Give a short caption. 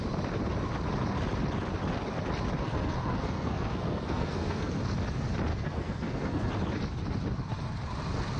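Racing kart engine heard from on board at race pace, loud and steady, with other karts running close ahead.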